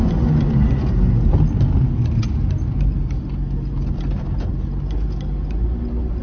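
Lotus Exige's engine and road noise heard from inside the cabin at low speed, a steady low drone that drifts a little in pitch, with scattered light clicks and rattles.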